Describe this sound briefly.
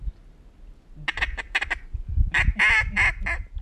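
Three quick runs of loud duck quacking.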